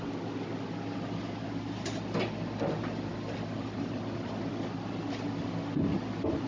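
Wooden hive boards knocking and clunking as they are handled and set down. A few light knocks come around one and a half to two and a half seconds in, then a louder clunk about five and a half seconds in and a second one half a second later, over a steady low hum.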